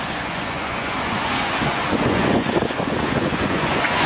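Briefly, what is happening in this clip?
Steady drone of an asphalt paver's diesel engine running.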